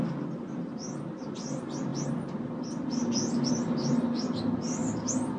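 A young golden-handed tamarin giving faint, rapid, high-pitched chirps, several a second, over a faint steady low hum.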